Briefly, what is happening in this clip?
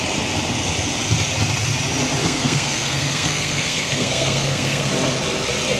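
Minitrix N gauge Class 42 Warship model diesel locomotive running with its coaches: the steady whirr of its small electric motor and the hiss and rattle of its wheels on the track, swelling and fading as it goes round.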